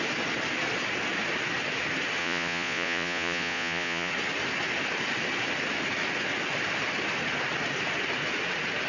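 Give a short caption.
Heavy downpour of rain, a dense, steady hiss.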